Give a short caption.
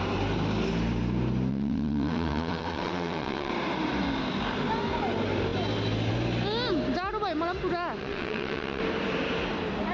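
Traffic noise heard from a moving scooter in a crowded street, with steady wind and road noise.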